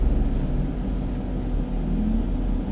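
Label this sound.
vehicle engine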